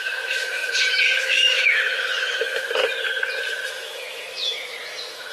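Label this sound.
bird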